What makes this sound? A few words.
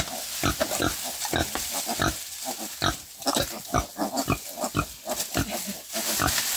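pig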